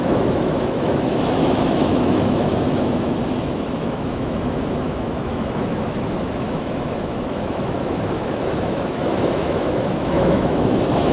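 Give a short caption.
Ocean surf washing onto a beach in a continuous rush.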